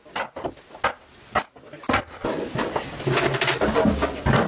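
Scattered light knocks and scuffs of a solid red oak benchtop being handled and fitted over a laundry base cabinet, with a louder knock near the end.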